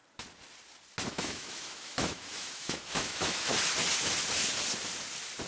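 Food hitting a very hot cast-iron pot: a click, then about a second in a loud hiss of sizzling with many sharp spattering pops, loudest around the middle and easing a little toward the end.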